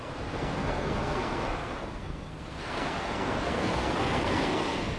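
Ocean surf washing on a beach, with wind buffeting the microphone; the wash swells louder a little past halfway.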